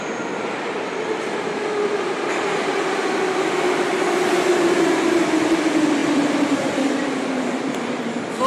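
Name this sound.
metro train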